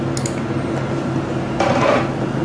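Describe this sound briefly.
Computer mouse and keyboard clicks.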